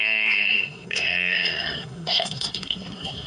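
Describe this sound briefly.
A drink poured from a glass bottle into a pint glass.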